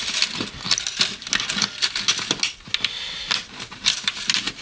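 Irregular light clicks, taps and rustles of fingers working at the strings and bridge of a 12-string acoustic guitar.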